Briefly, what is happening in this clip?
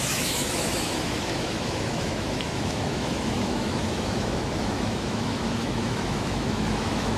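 Steady rushing noise of rain and traffic on a wet city street.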